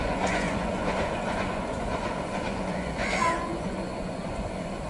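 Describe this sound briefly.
Steady train noise: a passenger train running away along the track while a freight train hauled by twin WDG3A diesel locomotives approaches, its engines running.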